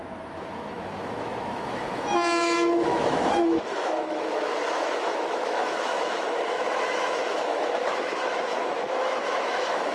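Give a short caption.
Long Island Rail Road electric passenger train passing through a station.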